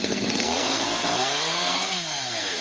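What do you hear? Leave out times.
Two-stroke chainsaw running at high speed as it cuts into a tree being felled.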